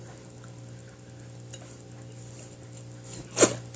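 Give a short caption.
Drinking from a glass Ramune soda bottle, mostly faint against a low steady hum.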